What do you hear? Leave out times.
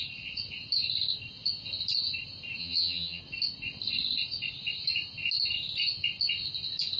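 A chorus of calling insects.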